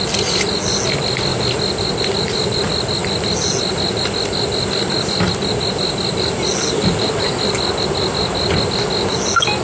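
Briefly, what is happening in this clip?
Night insects.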